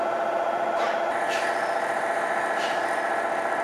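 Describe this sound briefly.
Milling machine spindle running with a long 50 mm end mill cutting into an aluminium block, a steady whine.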